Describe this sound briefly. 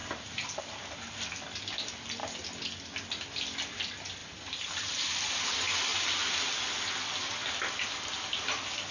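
Flour batter deep-frying in hot oil in a wok: a steady sizzle full of sharp crackling pops.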